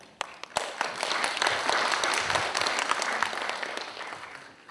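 Audience applauding. It starts with a few scattered claps, swells within a second into a full round of clapping, and fades away near the end.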